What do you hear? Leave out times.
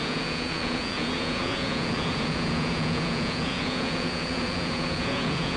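Syma X5C quadcopter's four small brushed motors and propellers whining steadily, heard close up through the drone's onboard camera.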